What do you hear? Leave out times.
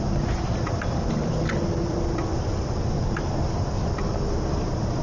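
Steady high-pitched insect chorus with a few faint clicks.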